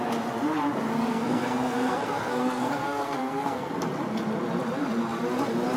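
Twin electric motors of an RC boat running on the water, a steady motor whine that wavers up and down in pitch as the throttle changes.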